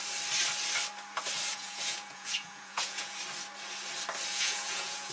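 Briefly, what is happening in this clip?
Canister vacuum cleaner running while its nozzle and wand are worked over a wooden floor, with frequent knocks and rubbing from the hose and nozzle.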